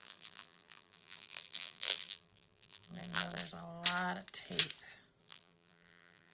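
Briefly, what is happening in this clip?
Clear plastic tape being picked and peeled loose around the sides of a small plastic seed-bead container, crinkling, with scattered sharp clicks of the plastic.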